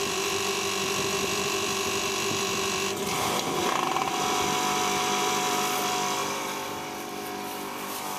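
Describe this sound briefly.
Copeland condensing unit running: the compressor and the speed-controlled condenser fan hum steadily, with the coil blocked off by a sack so the head pressure rises and the fan is driven faster.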